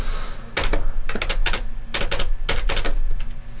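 Typing on a computer keyboard: an irregular run of short key clicks, starting about three quarters of a second in.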